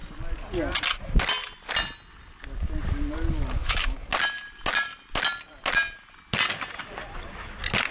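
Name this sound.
rifle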